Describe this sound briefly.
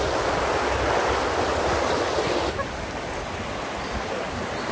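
Shallow stream rushing over rocks and spilling over a low concrete step beneath a small culvert bridge: a steady, even rush of running water.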